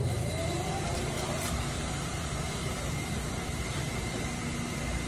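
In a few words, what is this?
machinery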